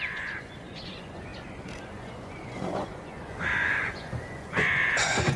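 Crows cawing: several harsh caws spread across the seconds, the last two close together near the end, with a few fainter, thinner bird chirps about a second in.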